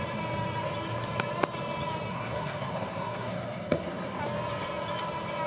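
Toy RC excavator's small electric motors and gears whining at a steady pitch that dips briefly a few times as the load changes, with a few sharp clicks.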